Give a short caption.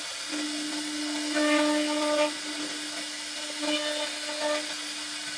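CNC router spindle running with a steady high whine as its carving bit routes into wood.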